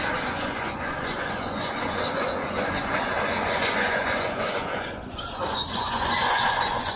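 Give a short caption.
Crawler bulldozer working, likely the Shantui DH17C2: steel tracks squeal and clank continuously over the running diesel engine, easing briefly a few times.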